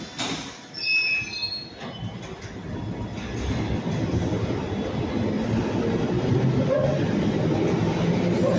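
London Underground tube train pulling out of the station: a short hiss and brief high squeals about half a second in, then the rumble of wheels on the rails building steadily as the train gathers speed.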